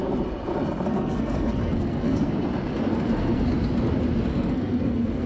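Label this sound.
train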